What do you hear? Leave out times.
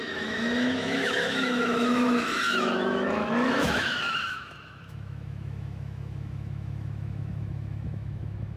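Car drifting on a concrete parking deck: tyres squealing in long wavering screeches over the revving engine.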